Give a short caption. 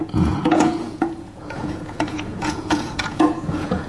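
Scattered light clicks, taps and rubbing of a plastic float valve being worked loose and pulled out through the side of a ceramic WC cistern.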